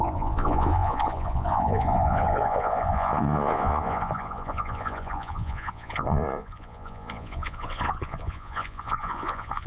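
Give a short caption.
Water heard from underwater while snorkelling: a muffled, steady gurgling and sloshing with many scattered small clicks and crackles.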